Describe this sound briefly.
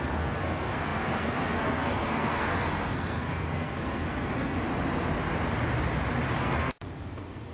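Road traffic running through a tunnel.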